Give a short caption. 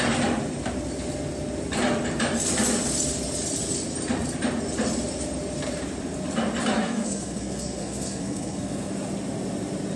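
Takeuchi excavator's diesel engine running steadily, with repeated bursts of knocking and clatter from concrete and masonry debris being broken and shifted.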